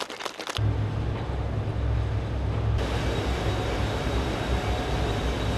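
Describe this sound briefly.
Heavy steel-works machinery.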